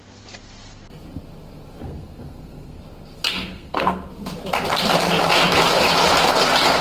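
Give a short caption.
Snooker balls clicking.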